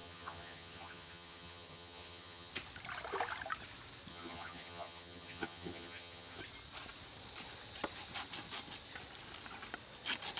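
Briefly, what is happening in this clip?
Steady high-pitched insect chorus, with a knife working a whole fish on a wooden board.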